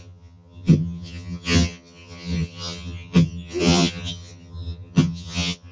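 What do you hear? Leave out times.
Rotten coconut palm wood being broken apart: about six sharp cracks spread through, with tearing and crumbling between them.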